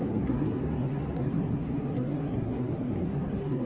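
Steady in-flight cabin noise inside an Airbus A321neo (A321-271NX) with Pratt & Whitney PW1100G geared turbofans: an even, unbroken rush of airflow and engine noise, heaviest in the low range, with a few faint ticks.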